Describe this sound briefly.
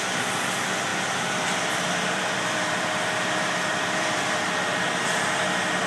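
Engines of concrete-pouring machinery running steadily.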